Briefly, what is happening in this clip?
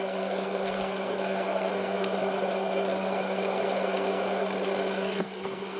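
Hot-air popcorn machine running: a steady motor hum under a constant rush of blown air.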